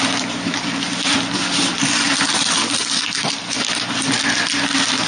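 Paper crinkling and rustling as Christmas wrapping paper is torn off a cardboard gift box and a paper bag is handled: dense small crackles, busiest in the second half.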